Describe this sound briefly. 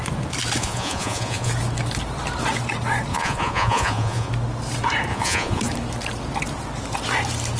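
A Siberian husky licking at an Orapup tongue-cleaning brush, with irregular smacks and clicks of tongue and teeth on the plastic bristles.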